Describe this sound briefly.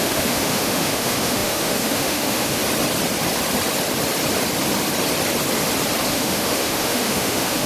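Waterfall in heavy flow: a steady, loud rush of pouring water, running high after recent rain.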